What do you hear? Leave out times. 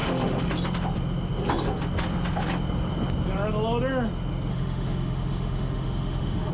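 A heavy diesel engine idles steadily while a steel chain and shackle clink and rattle as they are hooked onto a lifting eye.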